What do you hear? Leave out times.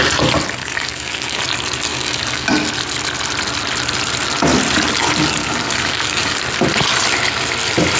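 Chicken and green capsicum strips frying in a stainless steel pan with a steady sizzle, while a wooden spatula stirs them, scraping and knocking against the pan now and then.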